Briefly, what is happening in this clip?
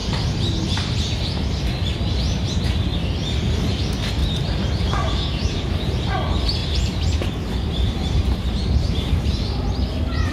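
Many birds chirping in the trees: a dense, continuous chatter of short high calls, with a few lower calls now and then, over a steady low background rumble.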